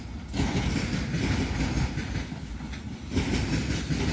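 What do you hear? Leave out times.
A train's cars rolling past, their wheels clicking over the rail joints under a steady rumble.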